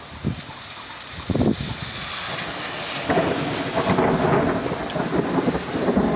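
Thunder from a cloud-to-ground lightning strike: a sharp crack about one and a half seconds in, then a long rolling rumble through the second half. Wind-driven rain hisses throughout.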